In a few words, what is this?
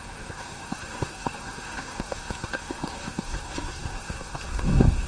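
horse hooves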